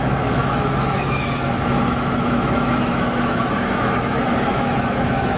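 Steady rumbling ride noise of a moving vehicle, with several held hum tones over it and no break.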